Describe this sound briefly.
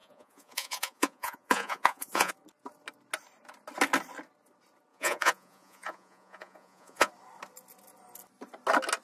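Small hard objects being handled, giving irregular light clicks and clinks that come in clusters, with quieter gaps between them.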